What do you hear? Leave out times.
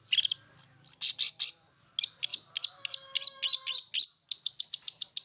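Long-tailed shrike (cendet) giving its 'ngetet' chatter: fast runs of sharp, high repeated notes.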